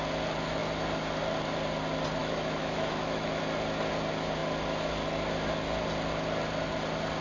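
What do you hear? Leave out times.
A small motor-driven liquid filling machine running steadily with a constant mechanical hum.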